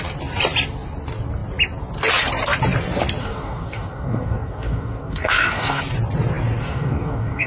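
Duckling splashing and diving in a plastic basin of water: splashes come about one and a half seconds in, again midway, and once more at the end.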